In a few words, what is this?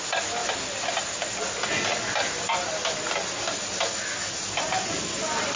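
steel plate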